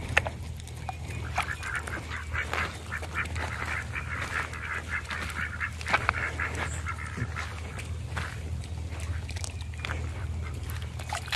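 Ducks quacking faintly in quick runs of short calls, busiest in the middle stretch.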